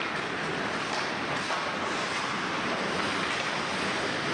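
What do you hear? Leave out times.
Steady rushing noise of a hockey game in play, with a few faint sharp clicks.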